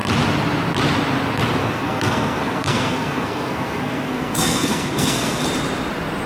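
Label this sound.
basketball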